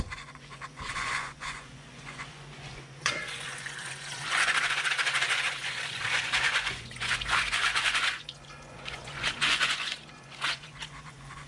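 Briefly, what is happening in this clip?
Tap water running into a metal bowl of undulated surf clams, with the shells clinking as hands stir them.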